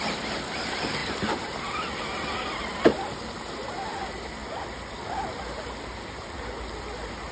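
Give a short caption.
Small electric RC crawler truck driving out of a shallow creek and climbing a dirt bank, its motor whining faintly over a steady trickle of water.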